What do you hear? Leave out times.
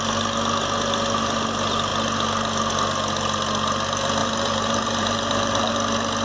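Crawler bulldozer's diesel engine running steadily as the dozer pushes wet mud and sand.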